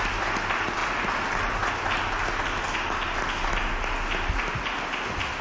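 Congregation applauding: a steady wash of many hands clapping.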